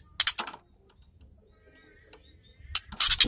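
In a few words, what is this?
bird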